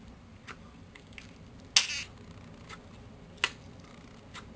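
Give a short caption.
Glow-in-the-dark Mars Mud putty pressed down with two fingers in its small plastic tub, trapped air escaping in short squelching pops: the 'farting' sound the putty makes when worked. Three sharp pops come at roughly even intervals, the first the loudest, with a few fainter clicks between.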